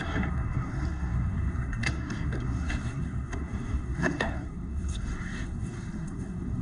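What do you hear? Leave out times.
Scattered light metal clinks and scrapes as a tight-fitting part is worked by hand onto a shaft on a tractor.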